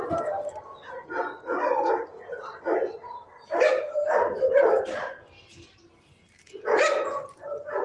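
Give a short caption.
Dogs barking in bursts.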